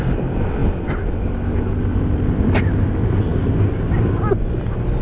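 Small 125cc motorcycle engine running steadily on the move, heard from the rider's own bike. A single sharp click about halfway through.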